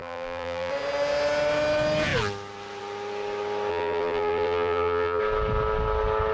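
Yamaha R6's high-revving inline-four sportbike engine passing at speed: the note climbs as it approaches, then drops sharply in pitch as it goes by about two seconds in. A steady high engine note then builds in loudness again.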